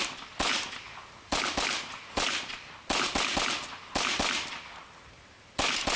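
About a dozen gunshots from a Ruger Charger .22LR semi-automatic pistol, fired singly and in quick pairs and a triple, each sharp crack trailing off over about half a second. A shorter, sharper click near the end.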